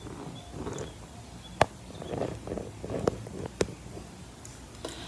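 Close-miked ASMR hand sounds: fingertips rubbing and pressing on the camera lens as if spreading makeup over the viewer's face. The soft, irregular rustling is broken by two sharp clicks about two seconds apart.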